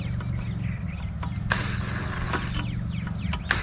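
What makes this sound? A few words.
cordless drill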